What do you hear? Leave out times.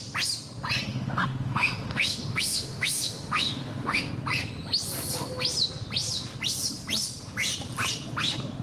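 Infant macaque screaming in distress.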